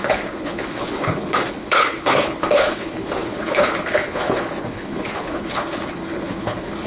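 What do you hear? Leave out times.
A spoon clicking and knocking irregularly against a plastic tub while chopped chard is stirred into beaten eggs.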